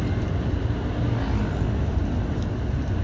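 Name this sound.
car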